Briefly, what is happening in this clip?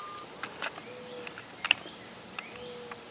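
A quick run of sharp metallic clinks and scrapes, some with a faint ring, from a tool in a gloved hand working around the sand mold and its pouring basin.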